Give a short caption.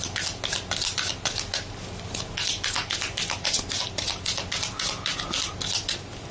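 Tarot cards being shuffled by hand.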